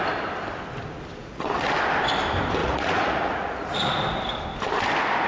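Squash rally: the ball is struck by rackets and smacks off the court walls several times, each hit ringing in the hall, with short high squeaks of shoes on the court floor.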